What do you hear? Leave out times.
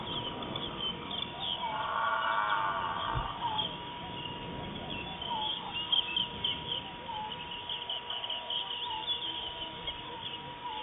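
Birds and insects calling.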